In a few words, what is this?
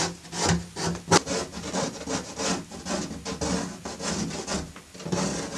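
rubbing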